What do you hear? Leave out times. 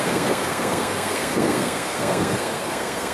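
Gusty wind blowing across the microphone: a steady rushing noise that rises and falls, covering everything else.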